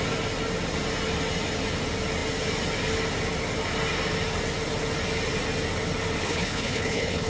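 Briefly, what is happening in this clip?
Steady hiss and hum of a TIG welding arc running on a 2-inch pipe test coupon, with a constant mid-pitched drone underneath.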